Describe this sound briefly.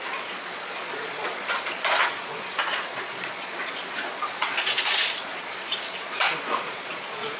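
Utensils and dishes clinking as toppings are placed on a bowl of ramen: a few scattered light clicks.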